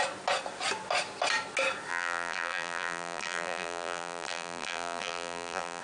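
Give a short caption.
Spatula scraping and tapping thick batter out of an enamel bowl into a steel tin.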